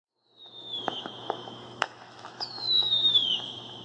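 Fireworks: two whistling shells, each whistle falling in pitch, with several sharp cracks and bangs among them over a low steady hum.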